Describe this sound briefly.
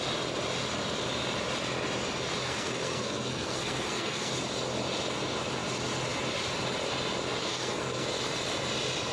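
Rescue helicopter's turbine engine running steadily on the landing pad: a constant rushing noise with a high whine over it.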